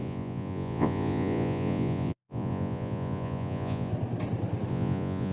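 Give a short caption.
Yamaha Sniper 150's single-cylinder four-stroke engine idling with a steady, rapid low pulse.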